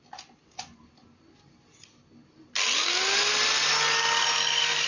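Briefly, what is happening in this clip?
Orion HG-954 angle grinder with a disc fitted, run free with no load for a speed test: a few faint handling clicks.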